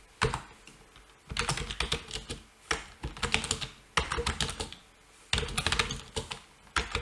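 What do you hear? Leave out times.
Computer keyboard being typed on.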